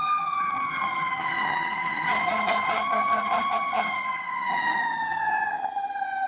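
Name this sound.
fire truck siren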